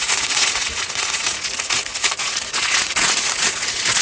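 Clear plastic wrap crinkling as it is handled and pulled open by hand: a continuous run of small crackles.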